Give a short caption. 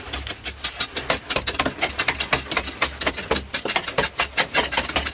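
Metal hand tool scraping and chipping at a packed clay-earth wall.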